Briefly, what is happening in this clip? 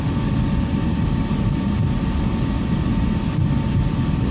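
Moving passenger train heard from inside the carriage.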